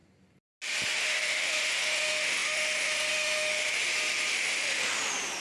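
Motorised sanitiser sprayer running with a loud, steady hiss and a faint motor whine. It starts abruptly about half a second in; near the end its pitch drops and it fades.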